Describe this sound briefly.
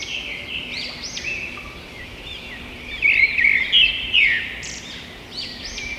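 Birds singing in quick runs of chirps and trills, in several bouts with quieter gaps between.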